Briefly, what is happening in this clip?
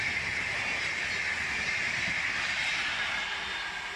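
An express train's LHB passenger coaches run past at speed, giving a steady, loud rush of wheels on rail with some clickety-clack and a hissing edge.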